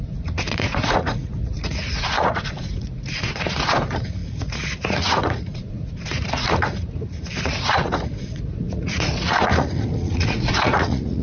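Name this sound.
paper pages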